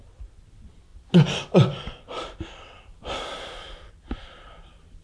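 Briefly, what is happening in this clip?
A man moaning and breathing heavily in his sleep while dreaming.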